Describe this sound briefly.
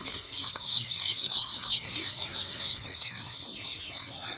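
A crowded brood of white Pekin ducklings peeping without pause.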